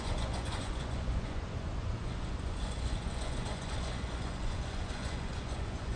Brussels, Conrad Hotel, Air Conditionning
Air conditionning on the ground, inner yard of the hotel.